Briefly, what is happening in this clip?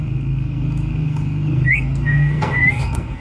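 Alexandrine parakeet whistling: a run of about five short whistles, each flicking up in pitch.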